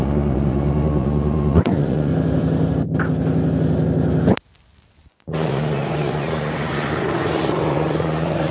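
Helicopter engine and rotor running steadily, broken by two sharp clicks a few seconds apart and a dropout of about a second around the middle, after which a steady hum goes on.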